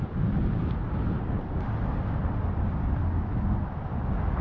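Steady outdoor noise of road traffic, with wind buffeting the microphone.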